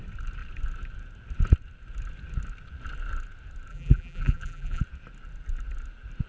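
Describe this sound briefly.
Mountain bike rolling fast down a rough grass and dirt track, with wind buffeting the microphone, a steady high buzz, and a handful of sharp knocks as the bike hits bumps.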